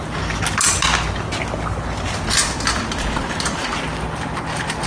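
Bullmastiff eating at its bowls: a few sharp clicks and clinks against the bowl, the two loudest close together about a second in, then fainter ones.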